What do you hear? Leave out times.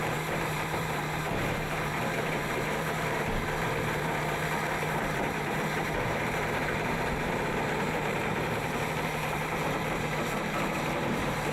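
Eagle OTR debeader running as it pulls the bead bundles out of a large radial OTR tire.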